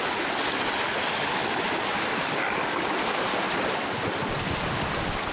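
Small waves washing against a rocky shore: a steady rush of surf.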